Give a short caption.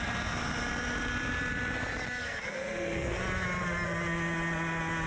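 KA100 kart's 100cc single-cylinder two-stroke engine running hard on track, its pitch dropping sharply several times and climbing again between, as on a lap through corners and straights.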